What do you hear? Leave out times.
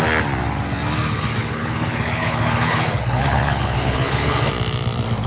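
Several dirt-bike engines running together, one revved up and down repeatedly as its rear wheel spins in gravel, with a couple of clear rising-and-falling revs.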